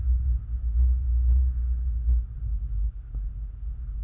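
Wind buffeting the microphone: a loud, uneven low rumble that eases a little past the halfway point, with a few faint clicks.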